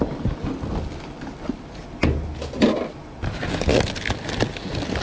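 Rustling and knocking of trash being shifted around inside a dumpster: plastic garbage bags and cardboard boxes moved by gloved hands, in irregular scrapes and clicks, with a dull thump about two seconds in.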